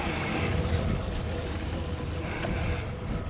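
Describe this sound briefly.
Wind rumbling on the microphone and water lapping against a small fishing boat, over a steady motor hum.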